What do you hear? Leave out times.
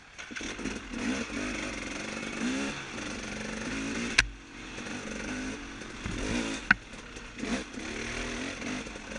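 Off-road dirt bike engine revving up and down as it is ridden over rough trail, with several sharp knocks and clatter.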